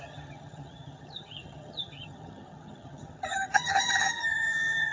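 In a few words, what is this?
rooster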